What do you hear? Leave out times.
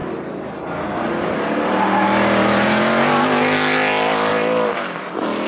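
Lola T70 Mk3B race car's Chevrolet 5.0-litre V8 accelerating hard past.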